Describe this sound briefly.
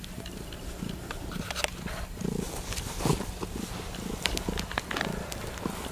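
Ginger-and-white domestic cat purring steadily while stroked, a low hum that swells and eases, with faint scattered rustling clicks.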